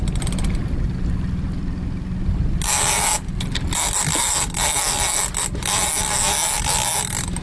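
Bluefin tuna busting at the surface close to the boat: a run of loud splashes, starting about two and a half seconds in and repeating several times, over a steady low rumble.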